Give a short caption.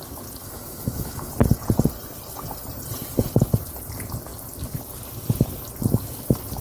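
Thick tomato sauce with chicken wings simmering in a frying pan, bubbling with irregular plops and pops.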